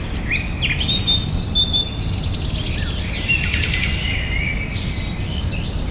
Valonsadero, Soria, Spain - Paisagem sonora do Parque Natural de Valonsadero - A Soundscape of Valonsadero Natural Park
Paisagem sonora do Parque Natural de Valonsadero em Soria, Espanha. Mapa Sonoro do Rio Douro. Soundscape of Valonsadero Natural Park in Soria, Spain. Douro river Sound Map.
12 February